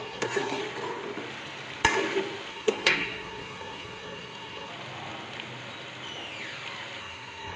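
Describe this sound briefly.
A spoon stirring and scraping chicken pieces and carrot strips frying in hot oil in a metal pot, the food sizzling throughout.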